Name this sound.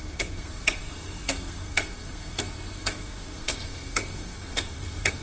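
clock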